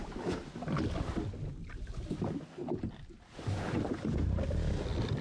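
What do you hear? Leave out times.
Wind and water noise around a jet ski on the sea, coming in uneven gusts and splashes with no steady engine note.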